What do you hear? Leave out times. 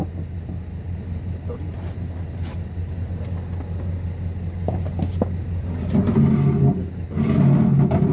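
A small wooden desk is handled and moved.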